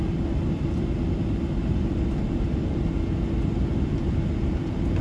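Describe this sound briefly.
Steady low rumble inside the cabin of a Boeing 777-300ER airliner on final approach, with a constant hum under it.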